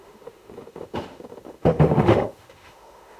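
The top cowling of a Johnson 115 outboard is being handled as it is lifted off the motor and set down. A short knock comes about a second in, then a louder scuffing thunk lasting about half a second.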